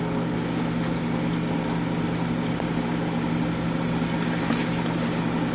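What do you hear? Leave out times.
Steady low motor hum of aquarium equipment running.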